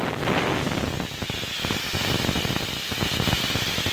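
Pressure cooker letting off steam through its whistle: a loud, steady hiss that begins suddenly, the sign that the dal inside is cooking under pressure.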